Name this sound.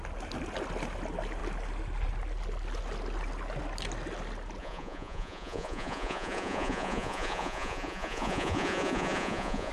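sea waves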